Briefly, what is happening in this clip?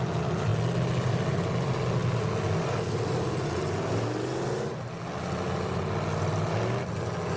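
Several demolition derby cars' V8 engines running loud and revving up and down over one another, with occasional bangs of cars colliding.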